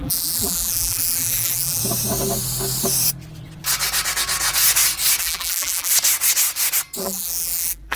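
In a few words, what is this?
sanding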